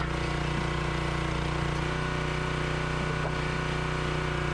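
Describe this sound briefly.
Small gas engine of a Crimson 27-ton log splitter running steadily at constant speed while the splitter is worked, its pitch shifting slightly a few times.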